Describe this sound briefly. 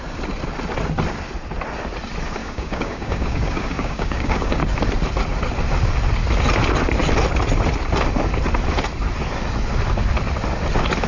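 Downhill mountain bike at speed on a rough trail: tyres on dirt and rock and the bike rattling over bumps, with low wind rumble on the microphone.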